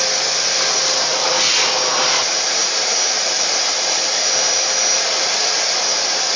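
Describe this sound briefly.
An electric air-moving machine, such as a blower or vacuum, runs steadily with a rushing of air and a thin motor whine.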